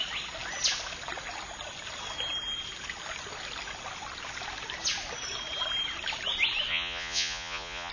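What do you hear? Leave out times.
Forest ambience: a steady trickle of running water.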